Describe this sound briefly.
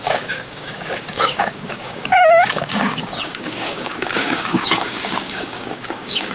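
A litter of Rat Terrier puppies nursing.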